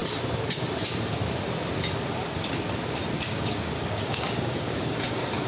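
Metal spatulas and a ladle scraping and clinking against a large steel tawa as chicken liver fry is stirred and served, with irregular sharp clicks over a steady loud background din.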